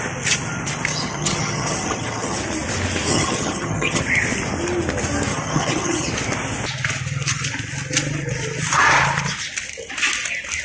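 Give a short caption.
Street ambience: faint distant voices and short bird calls over a low steady hum.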